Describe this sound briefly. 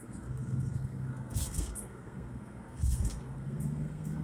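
Car engine and road rumble heard from inside the cabin while driving, the engine note rising in pitch as the car accelerates. A couple of dull thumps.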